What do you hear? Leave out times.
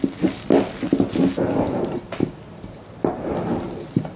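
Plastic cling film crinkling and rustling as dough is wrapped and rolled flat under a wooden rolling pin.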